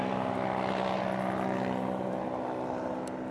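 Small piston engine of a vintage light airplane droning steadily with its propeller, gradually fading toward the end.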